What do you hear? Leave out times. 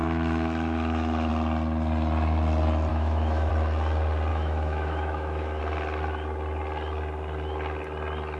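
1978 Cessna 172N Skyhawk's four-cylinder Lycoming piston engine and propeller at full take-off power as the plane lifts off and climbs past. The drone swells, its pitch drops as the plane goes by, and it eases slightly as the plane climbs away.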